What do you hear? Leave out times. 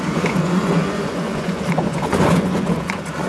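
Toyota Land Cruiser engine droning steadily on a rough dirt track, heard from inside the cab with tyre and road noise.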